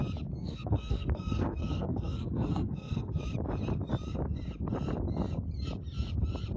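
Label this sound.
hawk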